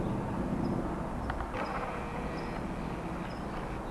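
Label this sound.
airplane engine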